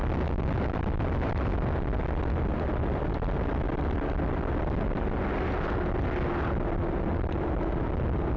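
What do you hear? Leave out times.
Wind roaring on the microphone while riding a bike, so loud that the recording is overloaded.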